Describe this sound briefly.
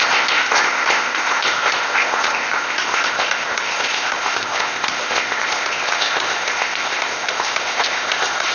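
Audience applauding.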